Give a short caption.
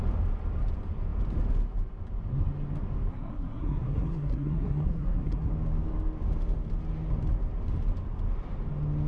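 BMW Z4 35is's twin-turbo straight-six engine heard from inside the cabin while driving.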